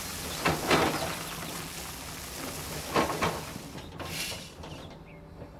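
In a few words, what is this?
pouring sand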